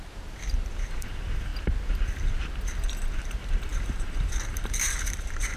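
Close handling noise on a dog-mounted camera: rustling and small scattered clicks as a dog lead is handled and clipped on, over a steady low rumble, with a denser burst of rustling about five seconds in.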